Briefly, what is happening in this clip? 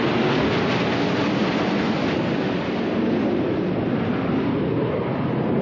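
Loud roar of an aircraft passing over.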